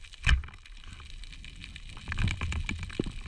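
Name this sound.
scuba bubbles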